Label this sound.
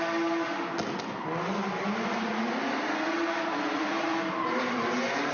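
car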